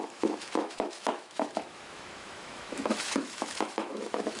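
Plastic Schleich toy horse figures tapped on a hard floor to mimic horses walking: irregular runs of sharp hoof taps, with a short pause in the middle.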